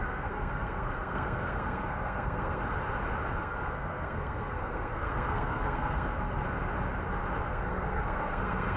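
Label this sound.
vehicle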